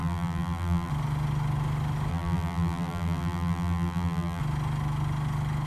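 Honda EU3000is inverter generator running steadily under the load of a 13,500 BTU RV air conditioner on high, heard from its exhaust side about 20 feet away: an even, unchanging hum that reads about 61 or 62 dBA at that distance.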